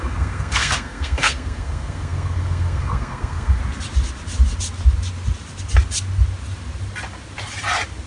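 A watercolour brush brushing and dabbing on paper in several short scratchy strokes, working white paint into a painted steam cloud.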